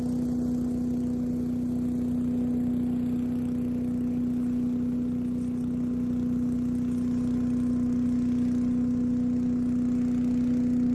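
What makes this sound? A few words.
leaf blower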